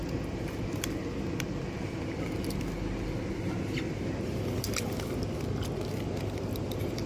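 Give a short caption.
Water running from a pool heater's hose outlet into the pool, over a steady low rumble, with scattered small clicks and splashes.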